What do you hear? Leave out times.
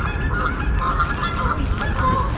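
A group of geese honking, many short calls overlapping one another without pause.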